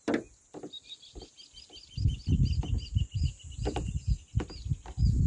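A bird calling with a quick run of short repeated chirps, about five a second, stopping about four and a half seconds in. Under it, low rumbling bumps close to the microphone, the loudest sound, with a few sharp clicks.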